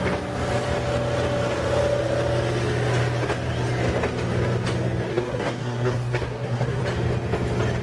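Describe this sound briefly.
Railroad passenger coaches rolling past, their steel wheels clacking over rail joints and the grade crossing.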